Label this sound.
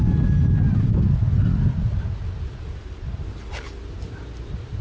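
wind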